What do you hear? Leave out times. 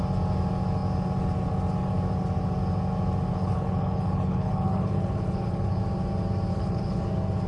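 Inside the passenger cabin of a 2010 New Flyer DE40LFA diesel-electric hybrid bus (Cummins ISL diesel, Allison EP40 hybrid drive) at road speed: a steady, loud low drone of engine and road noise.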